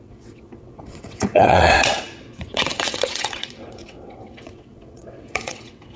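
A man makes a loud guttural throat noise about one and a half seconds in, reeling from the burn of a Carolina Reaper pepper. Then ice rattles in a plastic cup as he drinks iced lemon juice, and a short loud sound comes from him near the end.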